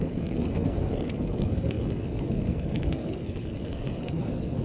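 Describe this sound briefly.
Mountain bike riding along a dirt track: a steady rumble of tyres rolling on packed dirt and the bike rattling, with a few faint clicks.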